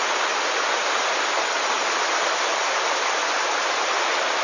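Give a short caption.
Steady rushing of bayou water flowing over and around rocks in the shallows.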